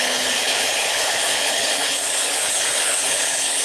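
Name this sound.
shaft grinder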